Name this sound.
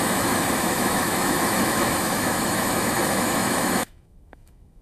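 propane torch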